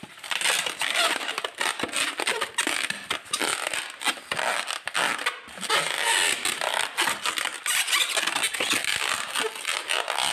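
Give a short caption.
Inflated latex modelling balloons twisted and squeezed by hand, the rubber squeaking and rubbing against itself in a dense, irregular stream.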